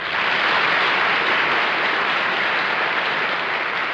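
Studio audience applauding, coming up sharply at the start and holding steady.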